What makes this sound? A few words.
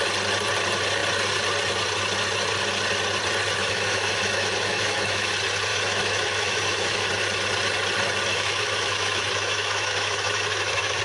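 lathe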